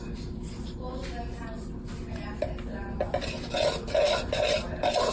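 A utensil stirring slime mixture in a plastic bowl, with short scrapes and clicks against the bowl. It is quiet at first, then the strokes come several a second from about two and a half seconds in.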